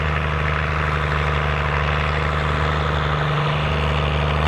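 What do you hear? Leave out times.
Fordson Super Major's four-cylinder diesel engine running steadily while pulling a mounted plough through the soil.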